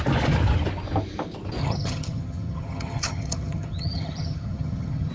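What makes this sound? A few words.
fish handling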